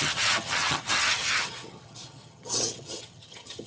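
A sponge rubbing and scrubbing a plastic windowsill in quick strokes, busiest in the first two seconds, then fainter, with one brief scrape about three seconds in.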